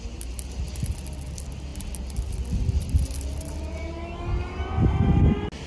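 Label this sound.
vehicle engine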